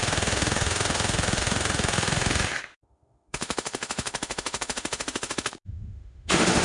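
Three bursts of full-automatic gunfire from machine guns. The first is a rapid burst of about three seconds. After a short pause comes a burst of about two seconds with the shots evenly spaced and distinct. A short burst follows near the end.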